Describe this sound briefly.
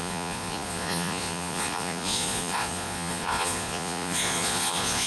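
A metal spoon clicking against a plastic food container as pasta is scooped up and eaten: several sharp, irregularly spaced clicks.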